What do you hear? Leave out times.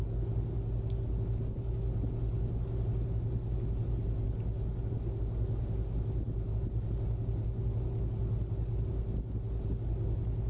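Harbour ferry's diesel engines droning steadily underway, a low hum with a fainter higher tone, heard from inside the passenger cabin.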